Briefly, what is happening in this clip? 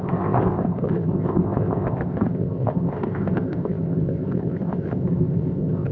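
Aquarium water bubbling and gurgling steadily, with many small irregular bubble pops.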